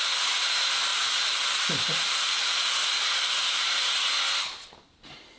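Cordless drill spinning a silicon-carbide brush hone inside an engine cylinder bore, a steady scrubbing whirr as the bore is honed. It stops abruptly about three-quarters of the way through.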